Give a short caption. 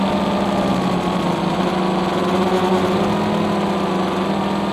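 FPV racing quadcopter's motors and propellers whining, heard from on board, the pitch wavering up and down with the throttle.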